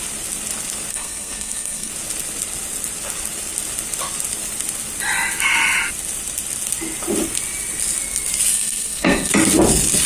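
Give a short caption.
Sweet potato and apple pie batter sizzling softly in a frying pan.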